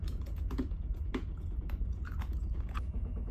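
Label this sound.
plastic bag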